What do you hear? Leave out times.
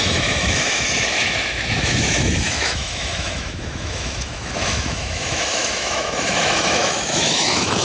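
Skis sliding and scraping over packed snow on a downhill run.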